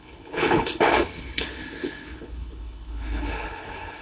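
A woman's breath, a soft rushing sound about half a second in, with two small clicks shortly after, a little over a second in and again about half a second later.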